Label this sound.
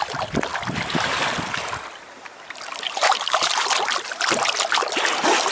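water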